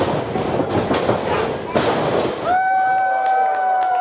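Wrestling ring action: a rapid run of knocks and slaps as bodies and feet hit the ring canvas, with one loud impact about two seconds in as a wrestler is taken down. A little later a long, steady, high-pitched held call or tone starts and carries on.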